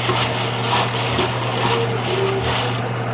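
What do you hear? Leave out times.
A plastic-gloved hand rustles and lifts dressed jellyfish salad out of a stainless steel bowl and piles it onto a plate, over a steady low hum.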